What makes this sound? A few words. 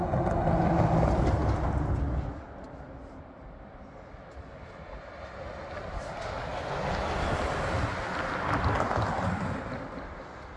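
engine brake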